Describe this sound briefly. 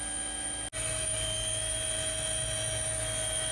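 Helicopter running close by: a steady turbine whine over rotor rumble, in several short stretches joined by abrupt cuts.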